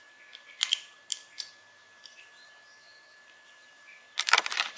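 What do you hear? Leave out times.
Small plastic clicks and rattles from a modular wall switch being handled, in several short bursts.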